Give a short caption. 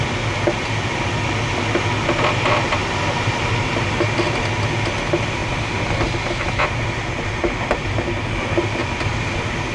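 Steady wind and airframe noise inside a glider's cockpit through the final approach, touchdown and ground roll, with scattered short knocks and rattles.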